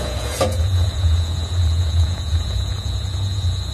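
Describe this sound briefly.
Sugar syrup with chhana balls boiling in a metal kadai, a steady bubbling hiss.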